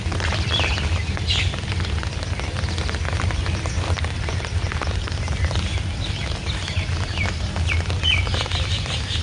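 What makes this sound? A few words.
bird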